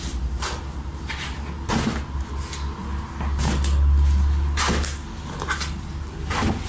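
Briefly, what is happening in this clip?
Large pages of a wallpaper sample book being turned and laid flat by hand.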